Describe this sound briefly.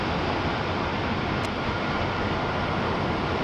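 Steady rumble of jet aircraft engines across the airfield.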